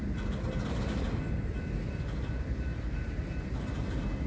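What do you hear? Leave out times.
Freight train cars (centerbeam flatcars, covered hoppers and boxcars) rolling past at steady speed: a continuous low rumble of steel wheels on rail with occasional knocks and faint high squeals.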